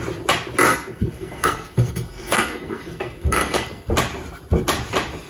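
A long wooden rolling pin rolling fresh egg pasta dough thin on a floured wooden board. It makes a short rubbing, knocking stroke about twice a second as it is pushed back and forth.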